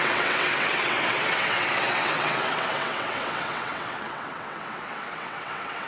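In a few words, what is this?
bus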